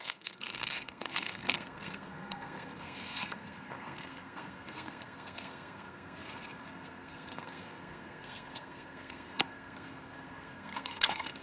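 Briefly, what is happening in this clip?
Foil booster-pack wrapper being torn open and crinkled by hand, in bursts of crackling.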